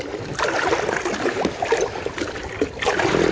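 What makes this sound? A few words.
handling noise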